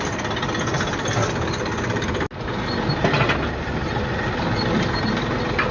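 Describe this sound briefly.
Massey Ferguson tractor's diesel engine running steadily under way, heard from the driver's seat, with a faint steady high tone alongside.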